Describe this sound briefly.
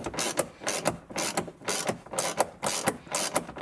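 Hand socket ratchet clicking in quick repeated strokes as a seat-mounting nut is run down and tightened.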